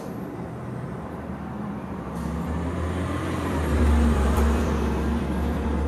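Motor vehicle passing on the street, its low engine rumble swelling to a peak about three and a half seconds in and then fading.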